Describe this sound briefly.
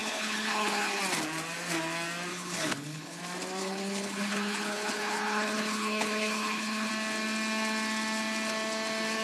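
Centrifugal juicer motor running with a steady high whine.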